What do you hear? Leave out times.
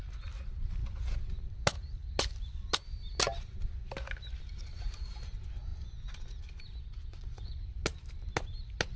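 Small hatchet chopping and splitting a stick of firewood into kindling: sharp, irregular wooden knocks, some in quick runs, with pauses between.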